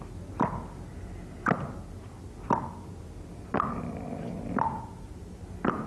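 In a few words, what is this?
knock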